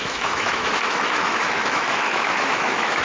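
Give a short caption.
Seated outdoor audience applauding.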